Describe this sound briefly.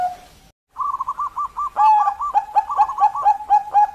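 Zebra doves (Bangkok-line perkutut) singing.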